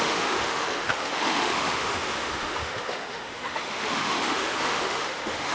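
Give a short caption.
Small lake waves breaking and washing over a stony shore.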